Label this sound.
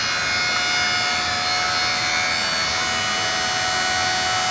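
drill rig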